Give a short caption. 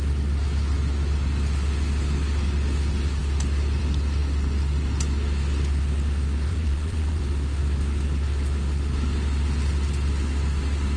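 Steady low rumble of engine and airflow noise inside an Airbus A320-200's cabin in flight.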